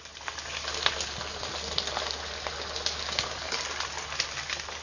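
Pieces of pork skin deep-frying in hot oil, crackling steadily as they puff into fat-free pork crackling. They are stirred with a metal ladle, with scattered sharp clicks through the frying.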